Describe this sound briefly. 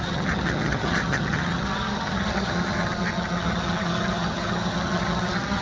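Walkera V303 Seeker quadcopter's motors and propellers running in flight, heard up close from its onboard camera.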